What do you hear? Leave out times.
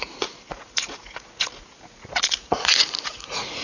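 Crisp hard-shell corn taco shells being bitten and chewed close to a clip-on microphone: scattered sharp crunches and wet chewing.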